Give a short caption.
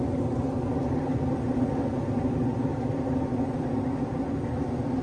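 Steady, unbroken engine hum with a strong low drone, like a motor running continuously close by.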